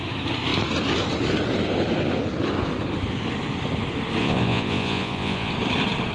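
Hose-fed spray gun jetting a fine mist into citrus trees: a steady hissing rush that swells a little around four and a half and five and a half seconds in.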